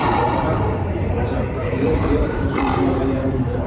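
Sharp strikes of a frontenis rubber ball on racket strings and against the frontón wall during a rally, the loudest just after the start and near three seconds in, with men's voices in between.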